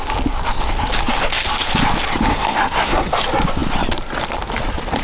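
Irregular footsteps of a person walking, with scuffing and rustling between the steps.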